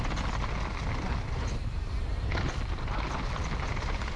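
Steady low wind rumble over the mountain biker's camera microphone, mixed with tyre and bike noise from riding fast downhill on a dirt jump line.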